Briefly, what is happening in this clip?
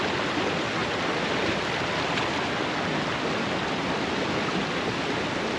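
Rushing water of a rocky brook, a steady hiss that grows gradually louder.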